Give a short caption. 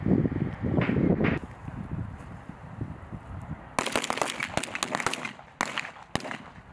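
Small-arms gunfire on a qualification range: rapid, overlapping shots from several firers along the line.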